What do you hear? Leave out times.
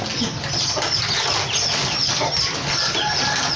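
Yard ambience of small birds chirping rapidly and without a break.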